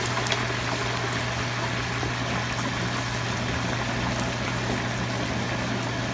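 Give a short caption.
A whole turkey deep-frying in a pot of hot oil.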